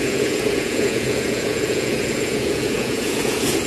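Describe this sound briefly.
Water pouring over a small concrete weir into a stream.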